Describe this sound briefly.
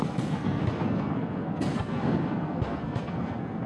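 Aerial fireworks display.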